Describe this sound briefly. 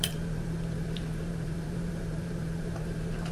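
A steady low hum with a faint background hiss, broken by a few faint clicks.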